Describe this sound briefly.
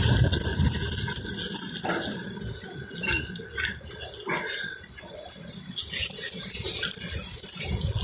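Bicycle ride on a concrete street.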